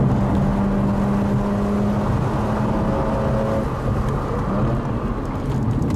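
Mazda RX-8's Renesis rotary engine running at a steady pitch under track driving, heard from inside the cabin. It eases off about four seconds in, then picks up again.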